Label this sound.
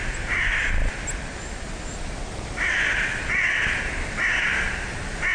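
crow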